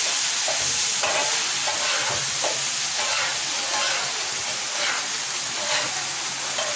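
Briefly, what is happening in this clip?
Boneless chicken pieces sizzling in oil on a hot tawa griddle, with a spatula scraping and knocking against the tawa as the pieces are stirred.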